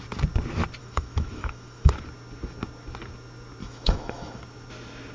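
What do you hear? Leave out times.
Trading cards being handled.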